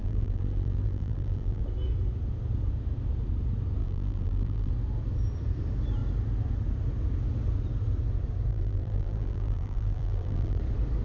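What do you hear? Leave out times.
Motorcycle riding through floodwater: the engine running while the front wheel splashes and sprays water, over a steady low rumble.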